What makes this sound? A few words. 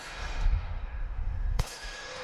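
carbine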